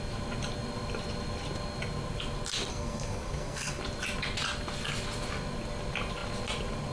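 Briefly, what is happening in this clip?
A person eating borscht close to the microphone.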